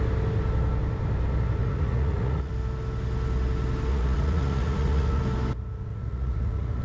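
Ferry's engine droning steadily: a low drone with a constant hum above it. The sound shifts abruptly twice, about two and a half and five and a half seconds in.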